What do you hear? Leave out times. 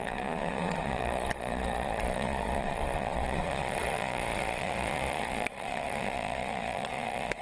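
IMCA Hobby Stock race car's engine, heard from inside the cockpit while racing on a dirt oval, its pitch swelling up and falling back again and again as it accelerates down the straights and backs off for the turns. A few brief knocks cut through it.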